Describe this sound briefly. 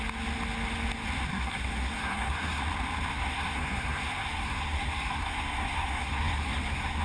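Sport motorcycle riding at road speed: the engine holds a steady note under heavy wind rush on the microphone.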